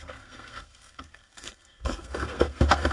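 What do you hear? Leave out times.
Plastic wrapping crinkling and a cardboard box scraping and knocking as a boxed power tool and its bagged accessories are handled and lifted out. It comes in two spells of rustling.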